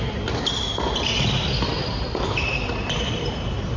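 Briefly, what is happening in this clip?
Doubles tennis rally on an indoor hard court: a string of sharp racquet-on-ball strikes and ball bounces, with players' shoes squeaking on the court between shots.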